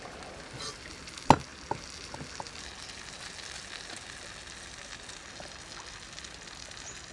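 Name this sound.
sizzling food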